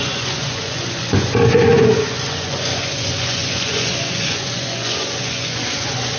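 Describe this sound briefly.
Poha and fried vegetables sizzling steadily in oil in a kadai while being stirred with a spatula.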